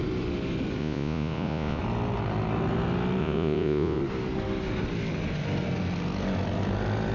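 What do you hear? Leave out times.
Pit bike's single-cylinder engine heard onboard at race pace, its pitch climbing and dropping over and over as it accelerates out of and slows into corners.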